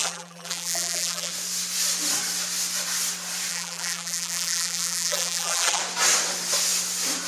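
A damp rag being rubbed back and forth over the back of a plastic sheet to wet it before gluing: a continuous scratchy swishing, with louder strokes right at the start and about five and a half seconds in. A steady low hum runs underneath.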